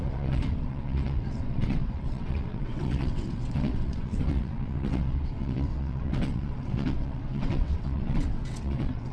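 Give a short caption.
Inside a ScotRail Class 158 diesel multiple unit on the move: a steady diesel engine hum, with frequent short clicks and knocks from the wheels running over the track.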